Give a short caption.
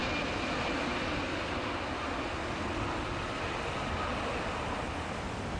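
Boeing 747-400 freighter's four turbofan engines whining and rushing on low final approach as it passes close overhead.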